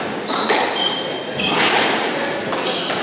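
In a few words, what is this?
squash ball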